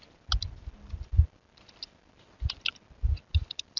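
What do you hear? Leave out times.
Keys on a computer keyboard being typed in irregular bursts of short clicks, some landing with a dull thump.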